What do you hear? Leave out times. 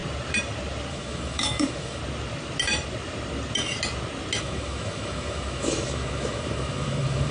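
Metal spoon and fork clinking and scraping against a plate while eating: several short, sharp clinks at irregular intervals.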